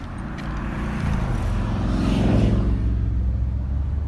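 Car engine and road noise heard from inside the cabin while driving, a low rumble that grows louder through the middle of the clip.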